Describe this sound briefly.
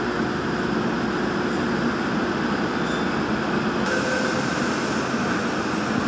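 Gwangju Metro Line 1 subway train running through a tunnel, heard from inside the carriage: a steady rumble of wheels and running gear with a few faint steady tones.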